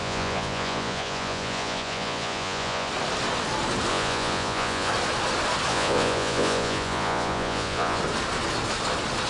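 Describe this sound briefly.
Scrap metal shredding plant running: a loud, steady din of shredded metal rattling along conveyors and down chutes, with no break.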